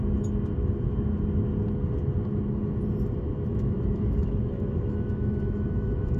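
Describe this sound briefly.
Cabin noise of a taxiing Boeing 737 MAX 8: its CFM LEAP-1B engines run at taxi power in a steady drone with a low rumble and a constant hum.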